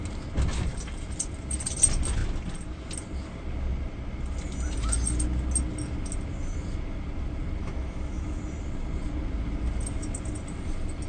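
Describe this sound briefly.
Roadtrek camper van driving slowly, heard from inside the cab: a steady low engine and road rumble with jingling and rattling from the cabin.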